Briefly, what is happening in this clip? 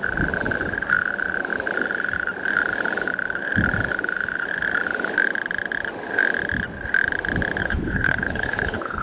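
Natterjack toads calling, their trills running together into a steady, unbroken churring rattle.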